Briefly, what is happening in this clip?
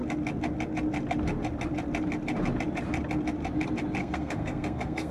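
Diesel railcar engine running with a fast, even rhythmic pulse, heard from inside the driver's cab as the train rolls along.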